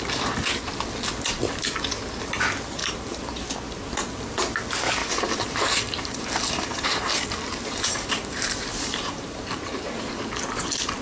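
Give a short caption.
Close-miked biting and chewing of sauce-coated corn on the cob: irregular crisp kernel pops and wet mouth clicks, one after another.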